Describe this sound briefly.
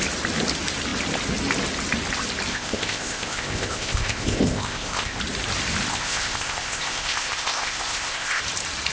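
Steady heavy rain with rolls of thunder.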